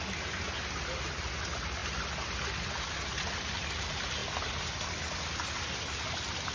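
Small rock waterfall running into a koi pond: a steady splashing, trickling water sound. One brief low blip just after the start.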